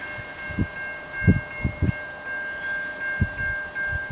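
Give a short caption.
Wind buffeting the microphone in irregular low gusts and thumps, over a faint steady high-pitched tone.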